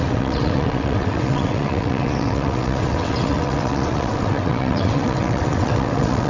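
Steady low rumble of nearby road traffic, with faint short high chirps here and there.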